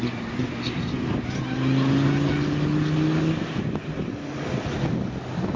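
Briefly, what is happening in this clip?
Land Rover Defender 90's Td5 five-cylinder turbodiesel driven hard on a dirt track, its pitch rising and dropping back several times as it accelerates and lifts off.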